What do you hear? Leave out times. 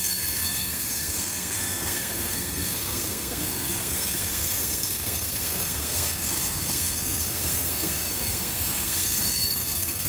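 A long freight train rolling through a tight curve, its steel wheels squealing against the rails in several steady high tones over the rumble of the cars.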